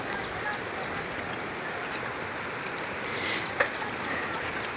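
A herd of goats walking on a concrete road: a steady patter of many hooves with a hiss, and one sharper click about four seconds in.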